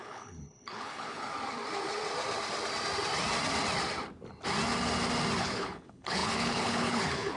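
Cordless drill boring holes in a car's firewall: one long run of about three seconds, then three shorter bursts, the motor's pitch rising as the trigger is pulled and falling as it is released. The drill is acting weird, which the owner puts down to its battery.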